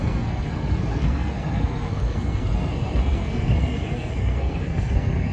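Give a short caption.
City street traffic: a steady low rumble of engines and road noise.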